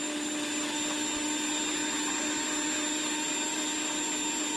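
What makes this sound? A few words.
blender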